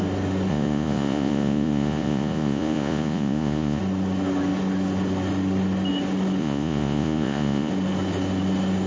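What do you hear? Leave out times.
Twin-engine propeller airplane during its takeoff roll, heard from on board: a loud, steady engine and propeller drone with a strong low hum.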